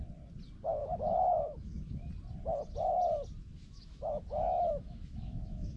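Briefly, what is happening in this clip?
Spotted dove cooing over and over, a long run of short low coos broken by brief pauses, over a steady low rumble; small birds chirp faintly behind.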